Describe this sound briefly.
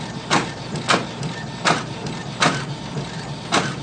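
Brother MFC-J1010DW inkjet printer printing a page.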